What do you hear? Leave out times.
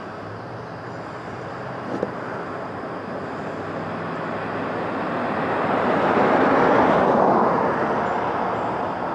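Road traffic going by.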